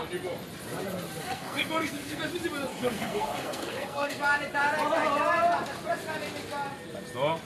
Greenmarket, Athina, Grecja - (527) BI Greenmarket on Saturday